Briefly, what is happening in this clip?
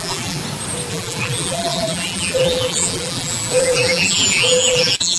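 Songbirds singing.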